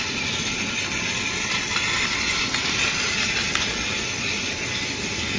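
Battery-powered toy Hank engine running along its track: a steady motor whir with a few light clicks.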